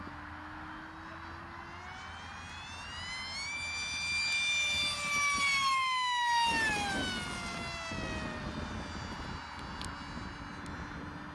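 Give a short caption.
Turnigy 3648 1450kv brushless motor on 6S spinning a 6x5.5 propeller on a FunJet RC jet in flight.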